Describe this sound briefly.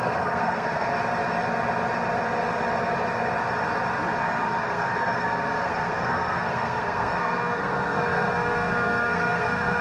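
M1A1 Abrams tank's AGT1500 gas turbine engine running steadily: a constant high whine over a low rumble.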